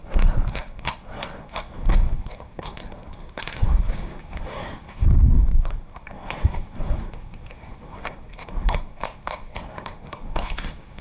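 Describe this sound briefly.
Plastic housing of an ATEQ VT15 TPMS reset tool being handled and unscrewed with a small screwdriver: scattered light clicks and taps.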